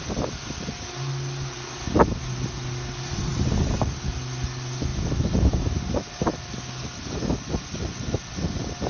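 Wind buffeting the microphone in irregular gusts over a steady mechanical hum from touchless car wash machinery that fades in and out.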